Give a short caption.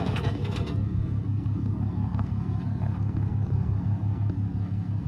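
Chevrolet 454 SS pickup's 7.4-litre big-block V8 idling steadily through a full 3-inch exhaust with Magnaflow bullet mufflers, a deep even exhaust note.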